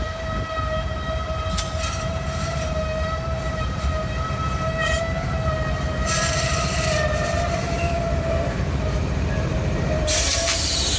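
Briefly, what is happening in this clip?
Freight train rolling slowly past in a shove, tank cars giving way to its GE diesel locomotives, an NS Dash 9 and a CN ES44DC. A steady squeal rings through most of it.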